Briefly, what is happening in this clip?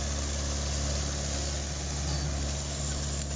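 Mahindra 575 DI tractor's four-cylinder 2730 cc diesel engine working hard while pulling a heavily loaded sugarcane trolley.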